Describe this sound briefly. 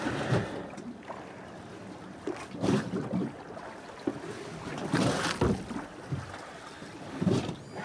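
Wind and water noise on open water, with several rushing bursts.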